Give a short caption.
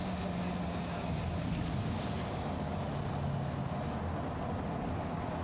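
A SOR NB 18 articulated city bus under way, heard from inside the cabin: a steady mix of engine, drivetrain and road noise.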